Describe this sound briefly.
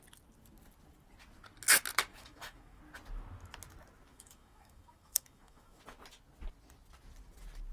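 Adhesive-backed handlebar tape being wrapped onto drop bars.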